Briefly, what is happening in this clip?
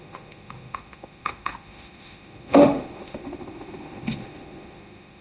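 Light clicks and taps of plastic heat-gun parts being handled, the fan and housing.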